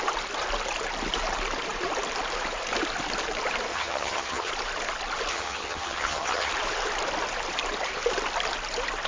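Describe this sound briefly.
A stream running steadily: an even, unbroken rush of flowing water.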